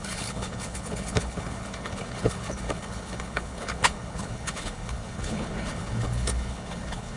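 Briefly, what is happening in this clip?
Scattered small clicks and taps of hands handling tiny screws and a small screwdriver, driving a screw into a wooden popsicle-stick rudder arm, over a faint low hum.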